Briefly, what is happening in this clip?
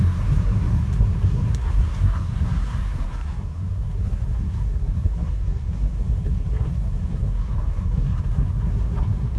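Car road noise heard from inside the cabin while driving slowly on an unpaved gravel road: a steady low tyre and road rumble.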